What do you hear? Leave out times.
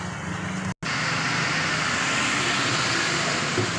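Road traffic beside the stall.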